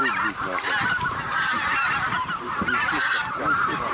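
A flock of wild geese calling, with many short overlapping honks at once.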